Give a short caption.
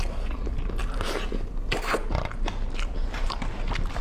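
Close-miked biting and chewing of roast chicken: wet mouth clicks and crunches come thick and irregular throughout, over a low steady hum.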